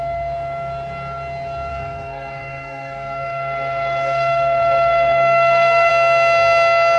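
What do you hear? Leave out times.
Federal Signal Thunderbolt 1000B siren sounding a steady alert tone. It swells louder and fades again as the rotating horn sweeps past.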